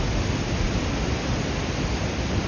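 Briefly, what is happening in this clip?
Steady outdoor hiss.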